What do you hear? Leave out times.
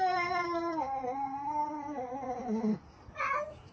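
A cat yowling at another cat in a stand-off.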